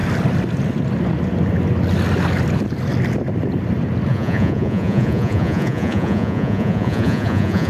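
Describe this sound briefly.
Wind buffeting the microphone in a steady low rumble, over waves washing against shoreline rocks.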